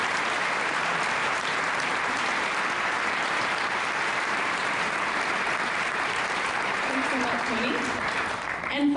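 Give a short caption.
Audience applauding steadily.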